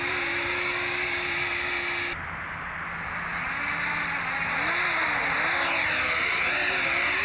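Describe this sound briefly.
Quadcopter's motors and propellers buzzing in flight, the pitch wavering up and down with throttle changes.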